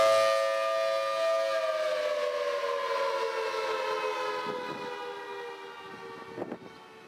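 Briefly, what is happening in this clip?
Federal Signal Thunderbolt 1003 outdoor warning siren sounding the noon whistle, the town's daily midday signal rather than an alarm.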